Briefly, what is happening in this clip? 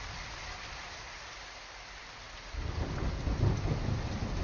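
Thunderstorm: steady rain with rumbling thunder.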